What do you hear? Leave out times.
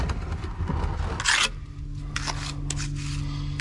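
Concrete blocks being handled and set into a mortar bed: gritty scraping and rubbing of block on block and mortar.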